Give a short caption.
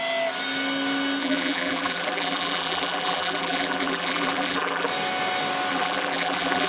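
Electrolux Twin Turbo Z522 upright vacuum cleaner's motor running after switch-on, a steady whine with several held tones.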